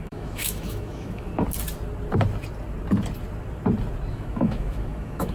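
High-heeled shoes stepping across wooden deck boards: slow, even steps about three-quarters of a second apart, each a short knock that drops quickly in pitch, starting about a second in.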